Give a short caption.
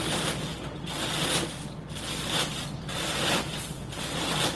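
Large plastic bag of dry cat food crinkling and rustling in irregular bursts as a hand digs into it to scoop out food.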